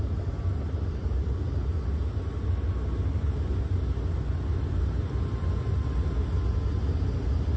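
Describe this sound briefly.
Cabin noise of a DHC-8 Q400 turboprop rolling along the runway just after touchdown: its Pratt & Whitney PW150A engines and six-bladed propellers make a steady low drone over a rushing noise.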